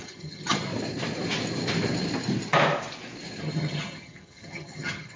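Rattling clatter of a metal roller conveyor, with one sharp knock about two and a half seconds in.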